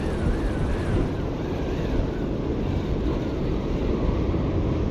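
Steady wind buffeting the microphone over the wash of surf, with a faint wavering whine through the first couple of seconds.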